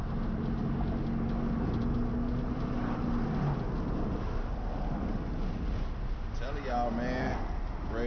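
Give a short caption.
Car driving at about 40 mph, heard from inside the cabin: a steady engine drone with road and wind noise.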